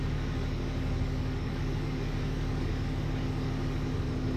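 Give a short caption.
1988 Dodge Ram's 3.9-litre V6 idling steadily on one of its first runs after being reinstalled.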